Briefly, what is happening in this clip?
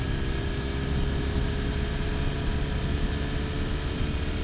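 BMW R1150GS Adventure's boxer-twin engine running under way at road speed, mixed with steady wind rush on the bike-mounted microphone.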